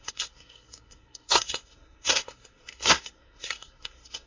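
Foil wrapper of a baseball card pack being torn open and crinkled: a run of crackles with three loud rips, each about a second apart.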